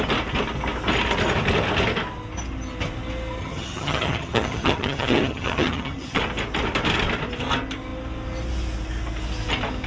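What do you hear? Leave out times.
Cat 314E excavator's ripper shank tearing through extremely hard rock: scraping, grinding and clattering of rock on steel that swells with each pull, over the steady running of the excavator's diesel engine.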